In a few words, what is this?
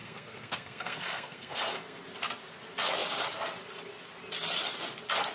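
scraping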